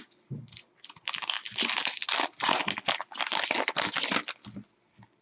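Foil wrapper of a hockey card pack crinkling and tearing as it is ripped open: a dense crackle for about three seconds, starting about a second in, after a few small clicks.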